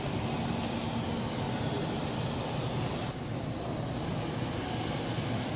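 Steady rushing hum of a large airport terminal's ambience, with a faint low machine hum that comes and goes; the upper part of the noise dips briefly about halfway through.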